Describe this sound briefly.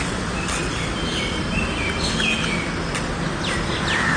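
Street ambience with birds chirping in the trees, short repeated chirps and a few soft calls, over a steady low hum.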